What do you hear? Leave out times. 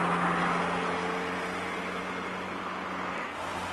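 Porsche 911 GT2 RS twin-turbo flat-six sports cars accelerating hard past one after another, the engine note swelling as each approaches and fading as it goes by. One pass has its pitch climbing steeply under acceleration before cutting off suddenly, and the sound changes abruptly several times where separate passes are joined.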